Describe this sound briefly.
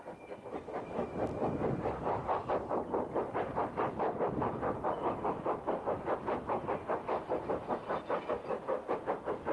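Lancashire and Yorkshire Railway 0-6-0 steam locomotive working a train.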